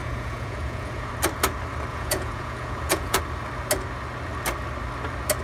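Kodak 5200 Carousel slide projector's cooling fan running with a steady hum, while about eight sharp clicks come every second or so, some in quick pairs, as the projector is worked from its wired remote.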